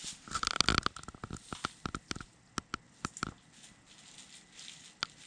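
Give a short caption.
Black leather Sendra cowboy boots stomping and grinding a cheeseburger on a plastic sheet: irregular heel thuds.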